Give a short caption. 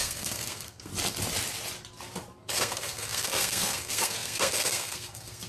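Clear plastic wrapping crinkling and rustling in irregular bursts as it is cut with scissors and pulled off a plastic gumball machine, with a few sharp clicks of plastic parts knocking.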